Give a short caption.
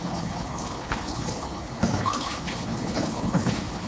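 Kitchen tap running in a thin stream onto hands and eggs in a sink, with steady splashing and dripping as the eggs are washed. Scattered light clicks and knocks ride on top.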